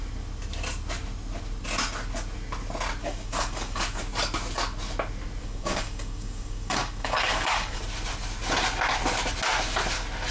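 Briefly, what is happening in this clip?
Rustling and crinkling of a kraft paper pouch of powder being handled, with scattered small clicks and knocks.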